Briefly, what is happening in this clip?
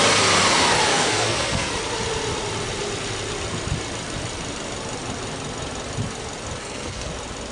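Subaru Legacy Touring Wagon 2.5i's EJ25 2.5-litre flat-four idling.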